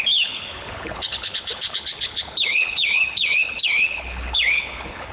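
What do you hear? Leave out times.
A small songbird singing a rapid, varied string of sharp chirps, quick down-slurred whistles and fast repeated notes.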